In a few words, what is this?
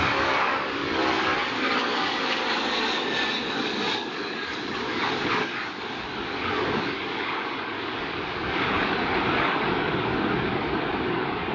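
jet engine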